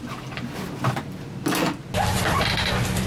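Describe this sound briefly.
Household handling sounds: irregular light knocks and clicks of objects being moved and set down.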